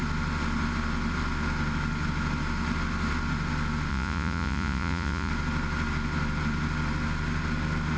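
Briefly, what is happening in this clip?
Engine of a small ski-equipped light aircraft running steadily in low flight.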